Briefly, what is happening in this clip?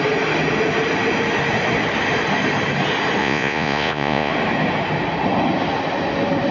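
Moskva-2020 metro train pulling out of a station platform. Its traction motors whine, rising in pitch as it picks up speed over the rumble of the wheels.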